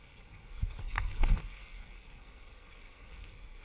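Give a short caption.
Water washing along the hull of a small sailboat under way, with wind buffeting the microphone in low rumbles that swell a few times.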